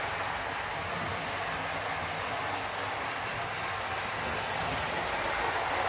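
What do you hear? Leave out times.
Hornby model InterCity 125 train running round an oval of track.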